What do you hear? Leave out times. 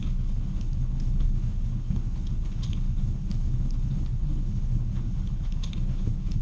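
Computer keyboard typing: irregular, faint key clicks over a steady low hum.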